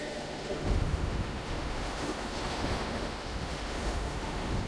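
Wind buffeting the microphone over choppy water lapping a rocky shore, a loud steady rush that grows heavier at the low end about a second in.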